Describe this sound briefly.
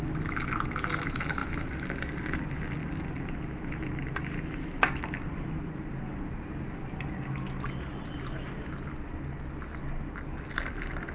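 Hot milky tea pouring from a pan through a metal tea strainer into china cups, a steady trickling splash with an occasional click.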